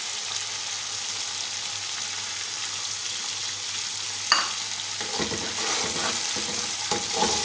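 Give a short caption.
Ginger-garlic paste sizzling as it fries in hot oil and ghee with browned onions, stirred with a metal slotted spoon in an aluminium pot.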